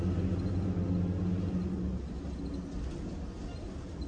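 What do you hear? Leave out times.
Interior noise of a 2008 Orion VII compressed-natural-gas bus under way, its Cummins Westport ISL G six-cylinder engine and ZF six-speed automatic transmission heard from the rear of the cabin.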